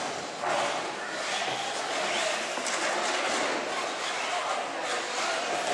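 Electric radio-controlled short-course trucks (Traxxas Slash 4x4) driving on an indoor off-road track: a continuous whine of motors and tyres, rising and falling in pitch, with a few sharp knocks.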